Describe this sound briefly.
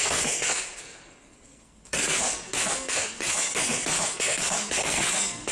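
Pistol shots fired in quick pairs and fast strings during a practical-shooting course of fire, each shot a sharp crack with a short echo.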